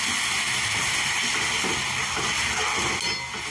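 Water sizzling and hissing in a hot kadhai of oil-fried vegetables just after it has been poured in, the sizzle gradually dying down.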